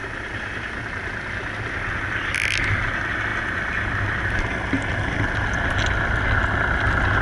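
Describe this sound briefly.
Underwater noise picked up by a submerged camera.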